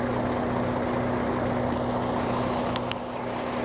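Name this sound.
truck engine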